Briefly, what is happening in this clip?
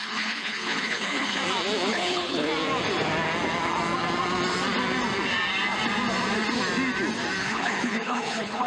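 Several small two-stroke motocross bikes racing, their engines revving up and down continuously as the riders accelerate and shift around the dirt track.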